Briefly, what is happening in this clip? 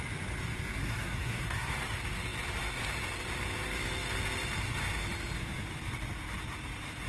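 Suzuki SV650's V-twin engine at track speed, its pitch climbing and falling several times as the rider accelerates, shifts and rolls off through the corners, under a steady rush of wind noise.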